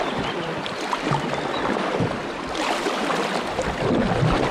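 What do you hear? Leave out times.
River water splashing and rushing against a kayak as it is paddled, with the splashes of paddle strokes.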